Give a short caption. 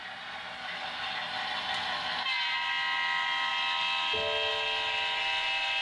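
A sound-equipped H0 scale model diesel locomotive's multi-note air horn.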